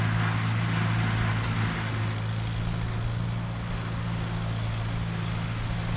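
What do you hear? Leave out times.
1948 Farmall Cub's four-cylinder flathead engine running steadily under load, driving its mid-mounted mower through cut brush.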